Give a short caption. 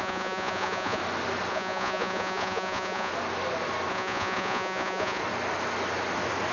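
Airbus A380 airliner's four jet engines making a steady, loud noise as the aircraft flies a low banking pass.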